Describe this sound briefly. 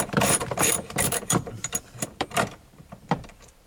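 Hand ratchet clicking in quick short bursts as a seat belt anchor bolt is worked loose, with knocks and handling noise in between.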